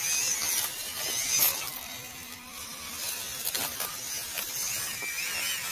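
Small electric 1/12 scale MN99 Defender RC crawler driving over dry leaves and twigs: a thin motor and gear whine that wavers in pitch, with scattered crackles and snaps from the leaf litter under the tyres.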